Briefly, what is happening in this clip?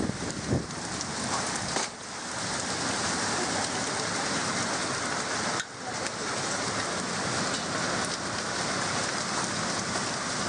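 Heavy rain and hail coming down hard in a thunderstorm, a dense steady hiss of stones and water hitting the ground and surfaces.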